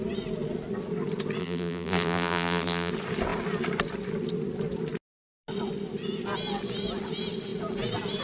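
Macaques giving short, high squeaky calls, coming in quick succession in the last couple of seconds, over the steady rush of shallow flowing water. The sound drops out completely for a moment about five seconds in.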